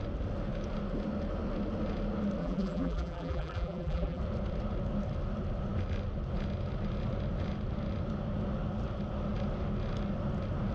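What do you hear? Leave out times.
Steady low rumble of wind and road noise on a camera riding along on a moving bicycle, with scattered faint ticks from bumps and rattles.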